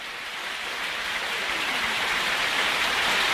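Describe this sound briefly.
Audience applause fading in, a dense even patter that grows steadily louder.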